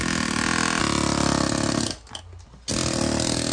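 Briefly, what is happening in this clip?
Pneumatic air hammer with a chisel bit chipping a concrete floor, in three runs of rapid hammering.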